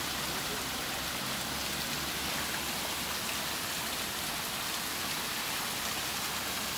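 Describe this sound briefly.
Fountain water splashing steadily from many small jets into its wide stone basin.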